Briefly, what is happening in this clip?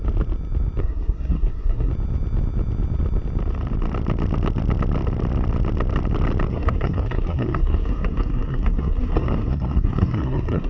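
Diamond DA20-C1's four-cylinder Continental IO-240 engine and propeller running at low taxi power, a steady drone heard from inside the cockpit.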